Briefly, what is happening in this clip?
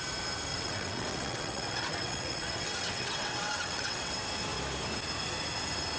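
Fire truck's water pump running to feed the roof water cannon: a steady, loud rush of engine and water-jet noise with a thin high whine over it.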